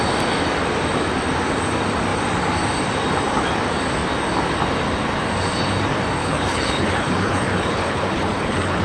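Rear-engined jet airliner taxiing, its engines giving a steady rush of noise.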